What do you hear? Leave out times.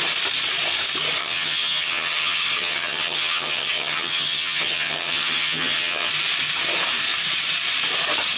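Jackfruit pieces sizzling as they fry in a metal kadhai, with a metal spatula scraping and clinking against the pan as they are stirred, starting with a sharp clank.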